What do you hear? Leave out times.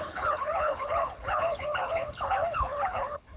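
A pack of beagles baying as they run a rabbit's scent line, many voices overlapping.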